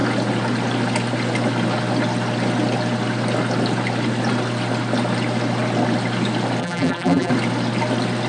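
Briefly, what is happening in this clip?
Reef aquarium water circulating and trickling steadily, over a steady low hum.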